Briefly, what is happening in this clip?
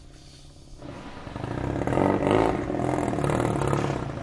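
Turbocharged 13B rotary engine of a Mazda FD RX-7 running under throttle as the car drives.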